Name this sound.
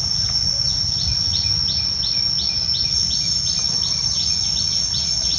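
insects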